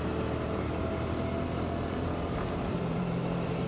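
Honda CBR150R's single-cylinder engine running steadily while riding, with heavy wind noise over the microphone.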